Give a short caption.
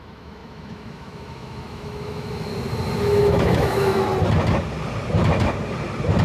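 Stadler FLIRT electric multiple unit passing close by: a rumble that builds as it approaches.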